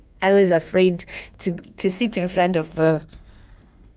Radio Wezhira, Masvingo, Zimbabwe - Radio Wezhira sistaz...
Here, they talk about their experiences as women journalists in and for their local community and how they generally see the situation of women in their society…
The entire recordings are archived at:
October 2012